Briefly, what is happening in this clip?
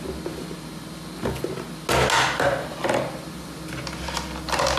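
Plastic knocks and clicks from an electric drip coffee maker being handled, its lid pressed down and flipped open, in scattered single strokes with short quiet gaps between.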